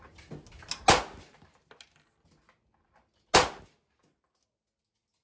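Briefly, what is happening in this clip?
Gunshots from a 9 mm semi-automatic pistol.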